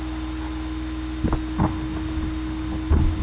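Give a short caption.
A steady electrical hum, one held tone with a low drone under it, with a few faint knocks and bumps scattered through.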